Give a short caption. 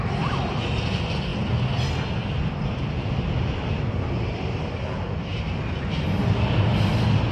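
Double-stack intermodal freight train passing: steady rumble of the well cars' steel wheels rolling on the rails, with a high wheel squeal coming and going several times.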